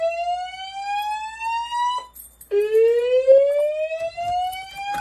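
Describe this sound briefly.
Notifier DVC voice-evacuation system sounding the whoop evacuation tone through its speakers.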